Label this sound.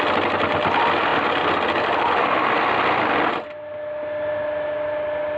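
sewing machine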